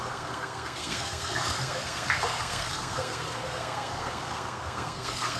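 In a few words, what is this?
bathtub water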